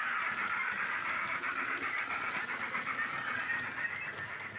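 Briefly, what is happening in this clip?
Sound-fitted model of a GCR 9N / LNER A5 tank locomotive, its steam sound file played from a DCC sound decoder through a small thin tablet speaker: rapid chuffs with steam hiss as the model runs past, fading as it draws away.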